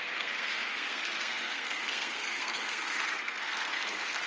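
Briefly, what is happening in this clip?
Model train running on its track: the locomotive's small electric motor and the wheels on the rails make a steady whir with light clicking.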